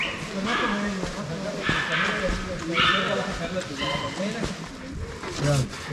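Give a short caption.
Indistinct conversation of people nearby.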